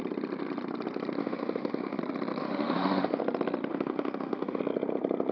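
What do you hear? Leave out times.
Piston engines of large radio-controlled scale model aircraft running on the ground.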